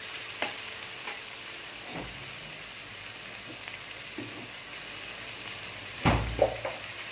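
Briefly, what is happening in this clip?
Sliced onions sizzling in hot coconut oil in a non-stick kadai while a steel ladle stirs them, with scattered clicks and scrapes of the ladle on the pan.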